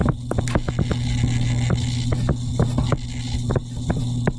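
Stylus tapping on a tablet screen while handwriting, a quick irregular run of small clicks, several a second, over a steady electrical mains hum.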